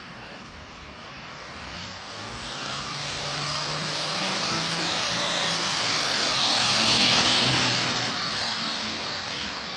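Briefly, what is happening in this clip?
An ambulance van drives past.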